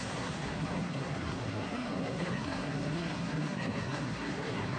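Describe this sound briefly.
Freight cars of a Norfolk Southern freight train rolling past at a steady speed: a continuous, loud noise of steel wheels running on the rails.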